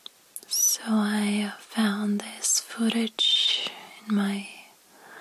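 A woman's soft, half-whispered voice speaking a few short phrases from about half a second in to about four and a half seconds in.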